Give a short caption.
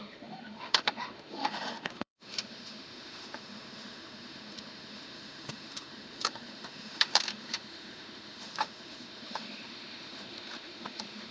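Scattered light clicks and knocks of a homemade wooden slingshot rifle and its plastic-pipe barrel being handled and fitted together against a tabletop, over a faint steady hum.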